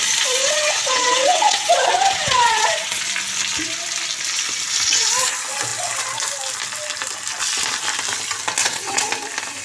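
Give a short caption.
A tempering of cashews, ginger, pepper, cumin, curry leaves and asafoetida sizzling in hot ghee in a kadai as a spatula stirs it, with now and then a sharp scrape or clink of the spatula on the pan. The sizzle dies down gradually.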